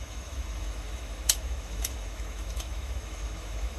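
A few light metallic clicks from a ring-fitted piston being pushed and turned into a Stihl 070 chainsaw cylinder: a sharp one about one and a half seconds in, another half a second later, then fainter ones. A low steady hum runs underneath.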